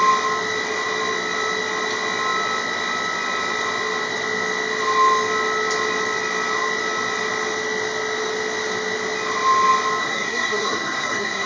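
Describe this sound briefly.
DATRON M8Cube CNC mill's high-speed spindle whining steadily as a foam-cutting end mill cuts pockets in polyurethane foam.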